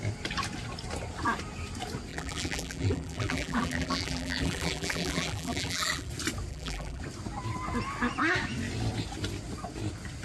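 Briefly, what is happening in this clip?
Scattered knocks and clatter with a few short animal calls.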